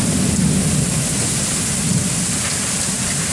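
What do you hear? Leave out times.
Torrential rain pouring steadily.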